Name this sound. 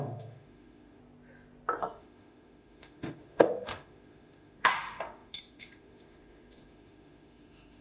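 tableware handling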